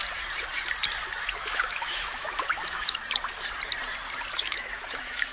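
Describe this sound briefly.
Shallow river water splashing and trickling as a green anaconda moves through it, with many small drips and splashes over a steady watery wash.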